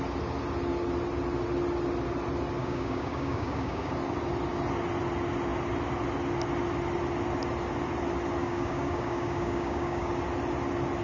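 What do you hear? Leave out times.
JR West 103 series electric commuter train standing at the platform, its equipment humming steadily on one tone.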